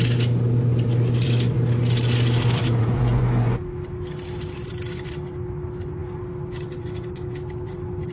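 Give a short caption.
Scattered small clicks, taps and scrapes of kitchen handling over a steady hum, which changes abruptly between a louder, hissier hum and a quieter single-tone hum several times.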